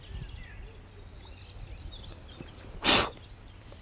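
Wind buffeting the microphone with faint birdsong, and one short, loud rush of noise a little over two and a half seconds in.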